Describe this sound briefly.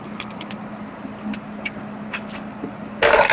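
Hard plastic card holders being handled and set down on a table: scattered clacks and clicks.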